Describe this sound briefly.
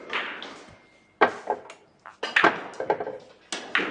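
Billiard balls clacking on neighbouring tables: a series of sharp knocks, each ringing on briefly in the echo of a large hall, some coming in quick pairs.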